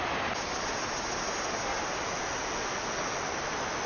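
Steady rush of the Genesee River's waterfall and churning rapids in the gorge. A thin high whine joins about half a second in.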